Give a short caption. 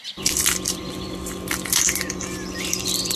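Crisp fried burek pastry crackling and crunching as gloved hands break the rolls open. It comes in four separate stretches, each with a low steady hum behind it. Faint bird chirps sound in the quiet between.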